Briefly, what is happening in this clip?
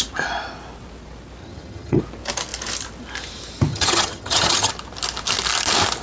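Crinkling and tearing of the wrapper on a sleeve of saltine crackers as it is pulled open.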